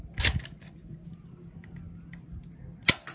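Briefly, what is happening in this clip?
LG4 spring-powered foam-dart toy pistol being cocked and fired over and over, each shot a sharp plastic snap, about fifteen in all, some in quick pairs. Lightweight plastic cups knocked off the stack clatter and roll on concrete.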